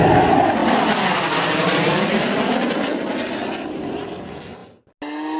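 An aircraft engine passing by, its sound sweeping in pitch and slowly fading out over about five seconds. Then, after a short gap, a radio-controlled model aeroplane's motor runs with a steady whine that climbs a little near the end.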